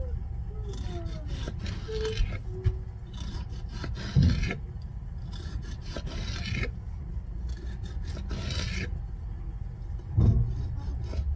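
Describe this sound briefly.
Small kitchen knife sawing through tomatoes on a plastic cutting board: repeated rasping strokes as the blade cuts through the skin and flesh, with three sharp knocks of the blade meeting the board.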